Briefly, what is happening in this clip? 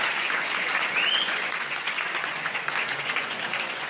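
Audience applauding.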